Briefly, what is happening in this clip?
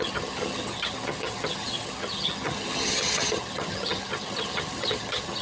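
Irregular light metallic clicks and scrapes from a 12 mm long-reach socket turned by hand on the retaining nut of a Yaesu FRG-7700 receiver's band switch.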